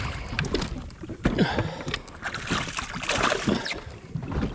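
Water splashing and sloshing in irregular bursts beside a jet ski's hull as a hooked snapper thrashes at the surface and is lifted from the sea.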